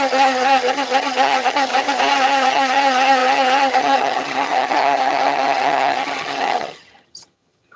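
Personal bullet-style blender running, its motor whining steadily with a slight wobble in pitch as it purées diced tomatoes into sauce, then cutting off suddenly about seven seconds in.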